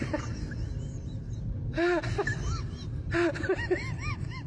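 A young puppy giving short, high yaps, in quick clusters about two seconds in and again about three and a half seconds in, over a steady low rumble.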